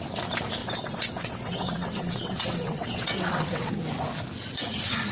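Potato curry simmering in a metal pan as tamarind water is poured in, then a metal ladle stirring it and knocking sharply against the pan about four times, the loudest knock near the end.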